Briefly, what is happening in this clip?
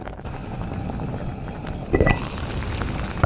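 Hot water poured in several pours from a side-handled clay kettle into porcelain tea vessels.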